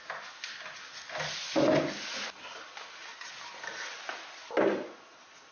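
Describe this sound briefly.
Steel bar clamps being fitted and screwed tight on a wooden armchair's backrest: faint scraping and rubbing of metal on wood, with a few short knocks of a clamp against the frame.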